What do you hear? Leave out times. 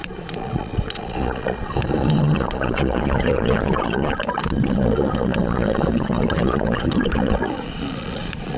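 A scuba diver's exhaled bubbles rushing from the regulator underwater.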